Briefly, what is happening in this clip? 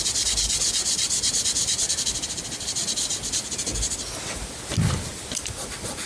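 Graphite pencil shading on paper.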